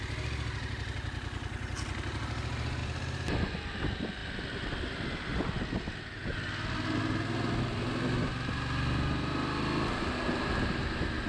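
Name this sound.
motorcycle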